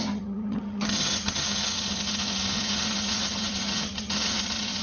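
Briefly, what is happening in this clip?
MIG welding on dump-box steel.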